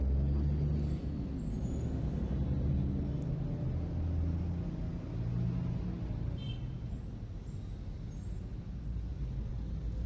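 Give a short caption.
Road traffic on a city street, a steady low rumble of engines with heavy vehicles such as buses and trucks among them.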